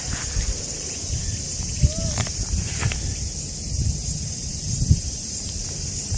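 Steady high-pitched drone of insects, over a low rumble on the microphone, with two short knocks a little over one and a half seconds in and again about four and a half seconds in.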